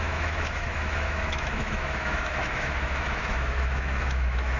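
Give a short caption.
4x4 truck engine running under way, heard from inside the cab as it drives over a rough gravel track, with a steady low rumble.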